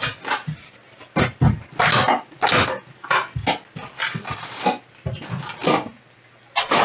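Cardboard boxes of hockey cards being handled, set down on a glass counter and opened: a run of short knocks, scrapes and paper rustles, the loudest near the end.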